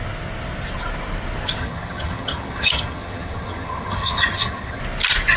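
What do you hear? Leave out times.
Paper rustling and crackling in short, faint bursts as fingers press small cut strips of paper into the glued centre of a paper flower.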